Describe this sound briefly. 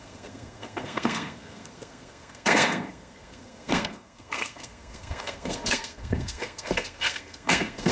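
A wooden-framed solar oven being opened and loaded: its hinged reflector lid and glass door knock and click as they are handled.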